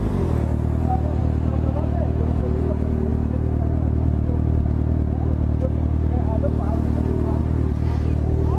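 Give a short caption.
Motorcycle engine running steadily as the bike is ridden.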